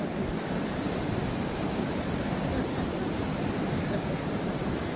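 Steady rushing of a fast-flowing river spilling over a low dam, an even, unbroken wash of water noise.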